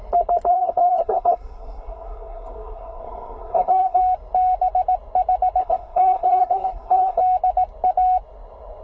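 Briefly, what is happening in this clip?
Morse code (CW) from a Penntek TR45L transceiver: a single steady tone keyed in quick dits and dahs, in three runs with short pauses of receiver hiss between them. Sharp clicks come with many of the elements.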